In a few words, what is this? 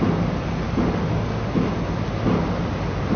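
wind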